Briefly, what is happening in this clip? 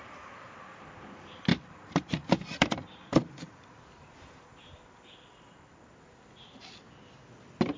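Three bursts of sharp knocks and clatter from handling a wooden dog kennel.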